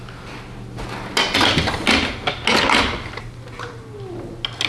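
Clicks and knocks of hands handling a plastic toy crane's hook, bunched together in the middle, then a few lighter taps.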